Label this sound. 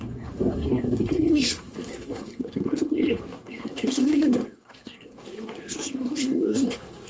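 pigeon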